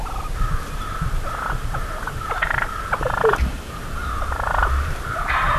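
Wild turkey gobbler strutting and drumming: a deep, low hum that swells about four and a half seconds in, among short turkey calls that come irregularly, with a longer one near the end.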